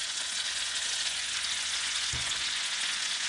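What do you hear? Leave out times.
Shrimp sizzling loudly in hot olive oil with garlic and chili as they go into the pan and are turned with chopsticks.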